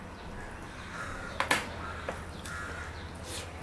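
A crow cawing twice, a harsh call about a second in and another near the three-second mark. Between the calls comes a sharp click, the loudest sound here, with fingers mixing rice on a steel plate.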